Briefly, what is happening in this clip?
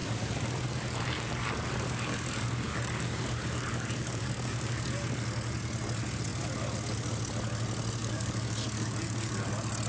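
Piston engines of WWII propeller fighters. First a single fighter's engine in flight. After a cut comes a Spitfire's engine running steadily on the ground.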